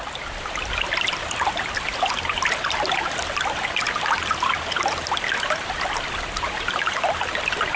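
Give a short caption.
Creek water flowing and babbling steadily, with many small splashes.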